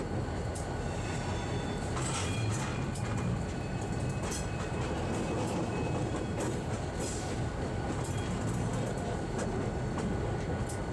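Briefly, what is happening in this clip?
Diesel locomotive heard from inside its cab while moving: a steady heavy rumble with wheel-on-rail clatter and scattered knocks.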